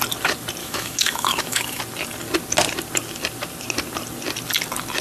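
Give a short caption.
Close-up eating: a person chewing and biting food, with many sharp mouth clicks throughout and a few louder ones.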